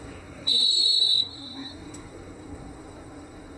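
Referee's whistle: one loud blast of under a second, starting about a second in, signalling the end of the minute of silence. A steady low hum runs underneath.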